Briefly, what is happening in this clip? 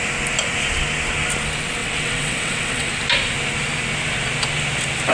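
A spanner working a bolt on the underside of a Zontes 310T motorcycle engine during an oil service: a few faint metallic ticks.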